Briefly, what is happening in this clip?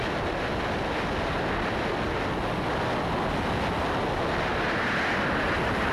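Steady, loud wind rush over the microphone of a Honda CBR600 motorcycle at highway speed in strong crosswinds, with the bike's engine and road noise underneath.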